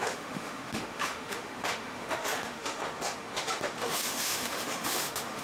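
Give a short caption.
Dough being worked by hand on a bakery table: irregular knocks and taps of a metal bench scraper against the table.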